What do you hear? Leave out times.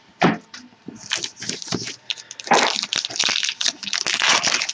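Baseball card pack wrapper being torn open and crinkled. A few faint clicks come first.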